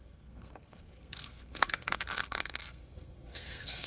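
Aerosol spray can: a few clicks and rattles as it is handled, then a steady hiss of spray starting near the end.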